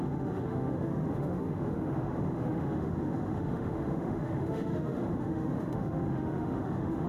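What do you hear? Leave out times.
Airliner cabin noise in flight: a steady, unchanging rush of engine and airflow noise with a low hum.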